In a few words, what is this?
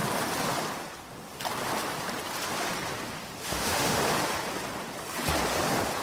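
sea waves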